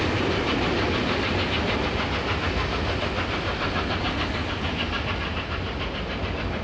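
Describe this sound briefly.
Steam-hauled train of passenger coaches rolling slowly past and away.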